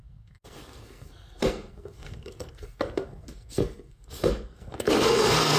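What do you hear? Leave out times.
A few sharp knocks.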